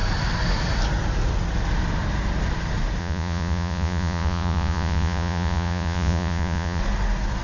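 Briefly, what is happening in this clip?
Semi truck's diesel engine running steadily under way, with road and tyre noise.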